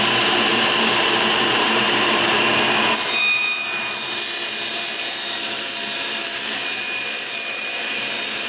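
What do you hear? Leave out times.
Table saw running and cutting plywood sheets.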